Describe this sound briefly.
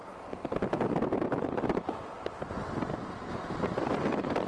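Steady rush of wind noise and running noise from a moving vehicle.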